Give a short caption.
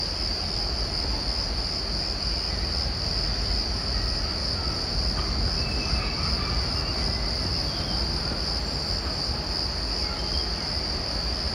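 Crickets chirring steadily in a continuous high-pitched band over a low background rumble.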